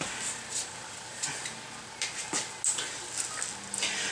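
Small metal parts and hand tools clinking and clicking as they are picked up and handled, with one sharp click about two and a half seconds in and a short rustling noise near the end.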